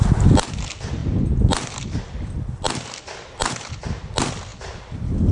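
Six single handgun shots, spaced roughly a second apart, with wind rumbling on the microphone in between.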